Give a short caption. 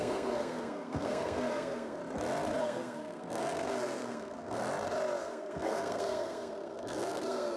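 Dodge Charger's engine revved again and again in a steady rhythm.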